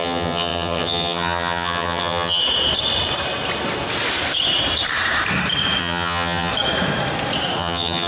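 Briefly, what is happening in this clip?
Echoing sports hall with épée fencers' footwork: repeated thuds of feet on the piste over a wooden floor, with short high squeaks among them.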